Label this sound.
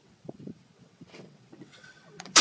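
car engine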